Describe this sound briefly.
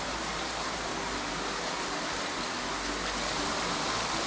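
Steady rush of a clear, stony mountain stream running over a shallow riffle.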